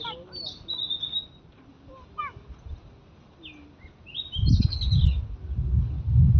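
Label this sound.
bird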